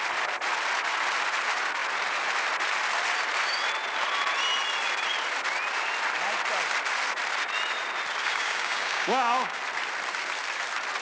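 Large theatre audience applauding steadily, with a few brief calls rising over the clapping and a short burst of a man's voice about nine seconds in.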